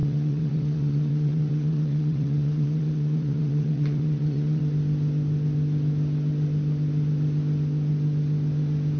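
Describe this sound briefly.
A steady low hum made of a few held tones, the lowest one the strongest.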